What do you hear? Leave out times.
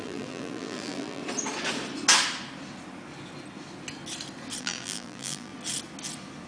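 Hand hammer striking red-hot steel on an anvil.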